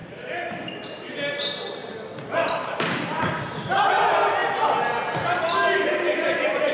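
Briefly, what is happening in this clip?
Volleyball rally sounds echoing in a large gymnasium: players shouting and calling, sharp smacks of the ball being served and hit several times, and sneakers squeaking on the hardwood court.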